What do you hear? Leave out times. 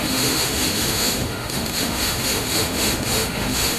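A PUR hot-melt dot-glue dispensing machine running as its gantry head moves and lays glue dots: a rapid, even mechanical ticking with a steady high whine.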